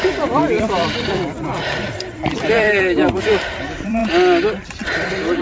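People's voices talking, the words indistinct.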